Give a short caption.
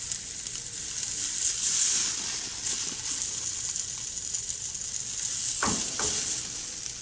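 Sous-vide T-bone steak and steak balls sizzling on the grate of a Camp Chef sear box set on high, searing hot and smoking.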